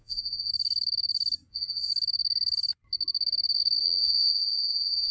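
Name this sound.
cricket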